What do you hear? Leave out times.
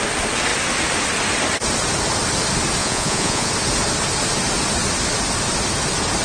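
Fast-flowing floodwater rushing.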